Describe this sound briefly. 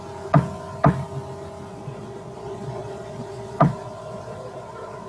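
Four sharp computer-mouse clicks.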